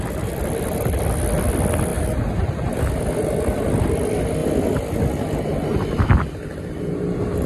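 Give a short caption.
Motorcycle engines running on the move, with wind rushing over the microphone.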